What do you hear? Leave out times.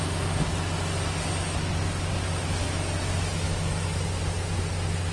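NRE 3GS21B genset locomotive's diesel generator sets running as it leads a freight train slowly past, a steady low drone.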